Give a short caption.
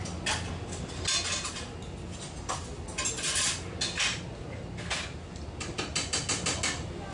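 Chopsticks tapping and scraping against a ceramic bowl while noodles are eaten, giving irregular small clinks and clicks.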